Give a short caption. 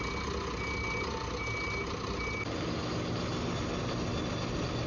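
Heavy diesel machinery running.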